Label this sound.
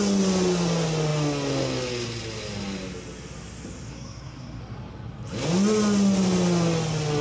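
electric motor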